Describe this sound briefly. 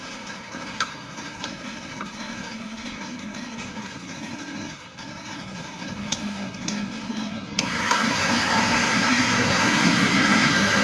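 Vertical key-cutting machine: a few sharp metal clicks as keys are set and clamped in its vise.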